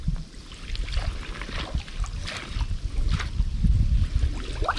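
Water sloshing, with small splashes and drips, over a low, uneven rumble on the microphone.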